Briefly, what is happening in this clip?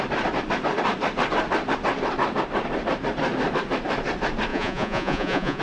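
Steam locomotives 3016 and 3642 double-heading a train uphill, their exhaust chuffing under load, heard from an open carriage window together with the steady rattle and clatter of the carriages' wheels on the rails.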